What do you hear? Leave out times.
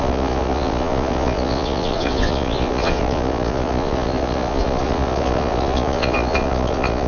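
Steady low outdoor rumble with faint scattered clicks and a few short high chirps.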